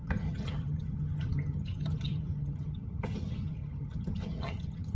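Thick chicken curry sauce simmering in a pan, with small scattered pops and wet squelches as a wooden spatula stirs through it, over a steady low hum.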